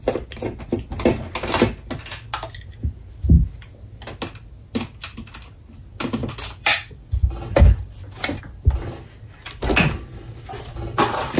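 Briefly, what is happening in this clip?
Irregular light clicks and taps of a screwdriver working a screw out of a sewing machine's plastic housing, with its parts being handled.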